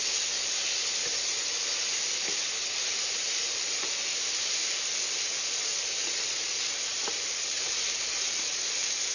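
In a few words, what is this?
frying food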